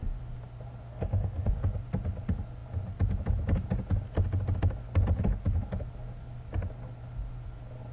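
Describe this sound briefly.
Typing on a computer keyboard.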